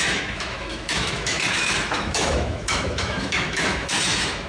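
Full-size working replica of Newcomen's 1712 atmospheric steam engine running in steam: its mechanism clanks and knocks, irregularly, about one or two sharp knocks a second, over a steady low rumble and hiss.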